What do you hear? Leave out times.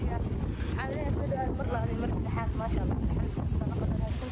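A woman talking to the camera in bursts over a steady low rumble.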